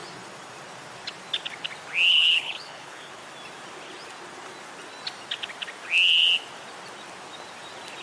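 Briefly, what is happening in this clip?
Dark-capped yellow warbler calling.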